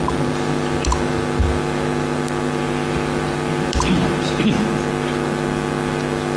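Steady electrical mains hum, with about five scattered clicks and light knocks in the first few seconds from a laptop being handled and its keys pressed.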